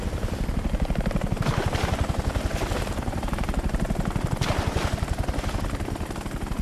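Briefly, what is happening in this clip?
Puma helicopter hovering low, its rotor blades beating in a rapid, even chop.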